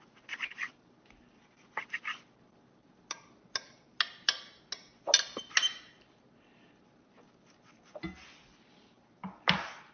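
Metal utensils clinking and scraping against a skillet and a plate as mushrooms and spinach are spooned out. A quick run of sharp clinks comes in the middle, with softer scrapes before and after it.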